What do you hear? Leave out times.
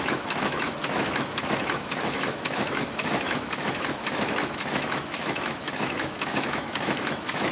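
Automatic spoke-making machine for motorcycle wheel spokes running. It makes a fast, steady metallic clatter.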